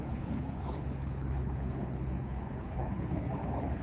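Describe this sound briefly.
Steady outdoor background noise: a low rumble with a hiss above it, rising and falling a little in loudness, with no distinct event.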